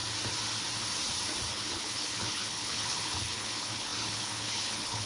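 Onion, tomato and spice masala in a wok hissing and sizzling steadily as the splash of water just poured in boils off into steam, while it is stirred with a spatula.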